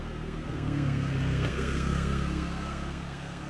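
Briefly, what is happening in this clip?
A motor vehicle passing close by on the street.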